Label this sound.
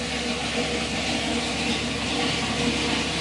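running water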